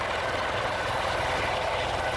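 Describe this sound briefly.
Airbus EC130B4 helicopter hovering and lifting off, its single turboshaft engine and rotors running steadily.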